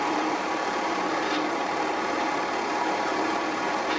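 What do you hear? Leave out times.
8mm film projector running: a steady mechanical whir with many fixed tones, unchanging throughout.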